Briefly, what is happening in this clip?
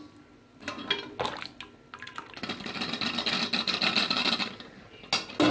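Boiled turnip slices and their hot water tipped from a steel pot into a perforated steel colander. A few light knocks come first.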